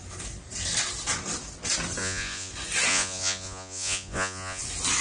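Soft rustling and crinkling of a cut sticker sheet's paper backing being handled and peeled off a sticky cutting mat, in a few short, faint scrapes.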